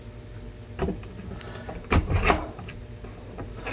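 Clicks and metallic rattling from a stiletto knife whose blade is cut into a key, handled and worked into a door's deadbolt lock. There is a sharp click at the start, another about a second in, and the loudest clatter about two seconds in.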